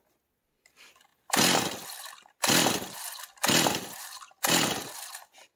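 Four pulls of a Stihl MS260 chainsaw's recoil starter, about a second apart, cranking the two-stroke engine over with a compression gauge screwed into the spark-plug hole; each pull is loud at the start and dies away. This is a compression test of the newly fitted cylinder and piston.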